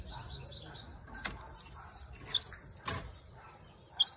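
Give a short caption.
Female canary calling.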